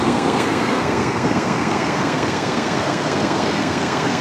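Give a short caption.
Steady rush of a river in flood, its fast, muddy current running high.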